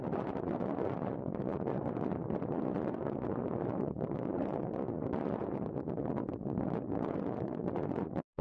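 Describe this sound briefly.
Wind buffeting the microphone.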